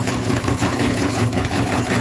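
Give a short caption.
A motor-driven meat grinder running steadily with a low hum, its auger crunching small hard coloured pieces into crumbs with a continuous dense crackle.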